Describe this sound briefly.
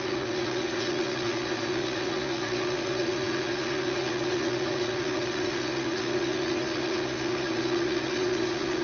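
Front-loading washing machine on its final spin, the motor and drum whirring steadily.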